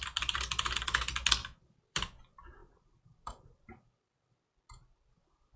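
Rapid typing on a computer keyboard for about two seconds, then a few scattered single key clicks.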